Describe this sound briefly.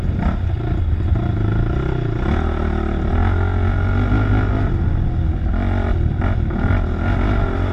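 Off-road race vehicle's engine revving up and down continuously as it is ridden hard over a rough dirt trail, over a constant low rumble.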